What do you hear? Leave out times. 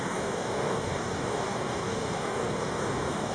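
Steady rushing roar of a muddy river in flood pouring through large standing waves and rapids.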